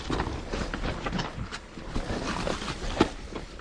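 Mountain bike riding down a wet, muddy forest trail: tyre noise on the sloppy dirt with irregular clicks, knocks and rattles from the bike over the bumps.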